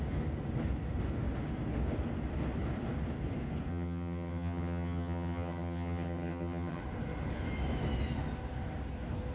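Steady running noise of a Class 319 electric multiple unit at speed, heard from inside the carriage: the rumble of wheels on the rails and the body. A brief rising high whine comes near the end.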